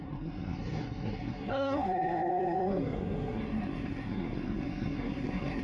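Diesel locomotive sounding its two-tone horn about two seconds in, a short low note followed by a longer higher one, over the steady rumble of a waiting train's engine.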